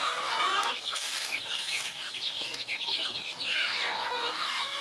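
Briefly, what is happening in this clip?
A flock of young chicks peeping constantly.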